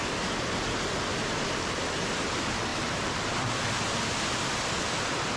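Small waterfall pouring over rocks close to the microphone: a steady, unbroken rush of falling water.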